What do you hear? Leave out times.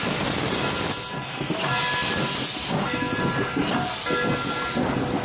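Steam locomotive CNJ 0-6-0 No. 113 working, with steady exhaust beats over a constant hiss of steam, and sounding its Southern Pacific six-chime whistle, several notes at once, in a series of blasts.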